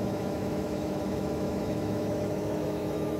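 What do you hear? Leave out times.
Plastic injection molding machine running with a steady hum of several tones.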